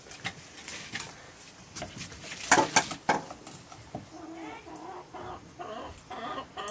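A chicken clucking in short, broken calls through the second half, after a few sharp knocks and clatters in the first half, the loudest a little past the middle.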